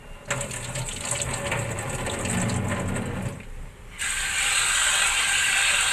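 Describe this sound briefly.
Hands washing soaked black glutinous rice in a plastic bowl of water: grains swished and rubbed with small splashes and clicks.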